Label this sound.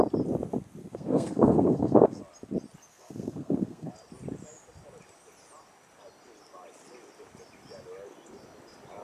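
bird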